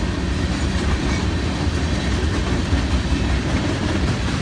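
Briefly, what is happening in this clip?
Freight cars rolling past.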